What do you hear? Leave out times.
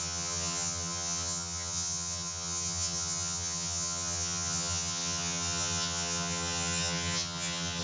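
Food sizzling steadily on a hot teppanyaki iron griddle, an even frying hiss, with a steady low hum underneath.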